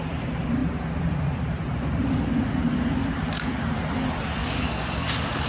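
A steady low outdoor rumble, with one sharp snip of Corona hand pruners cutting through a small apple branch a little past halfway.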